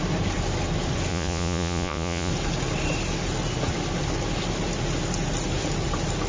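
Sliced onions, green chillies and whole spices sizzling in hot ghee in a clay pot while being stirred with a wooden spatula: a steady frying hiss, the onion-frying stage of a pot biryani.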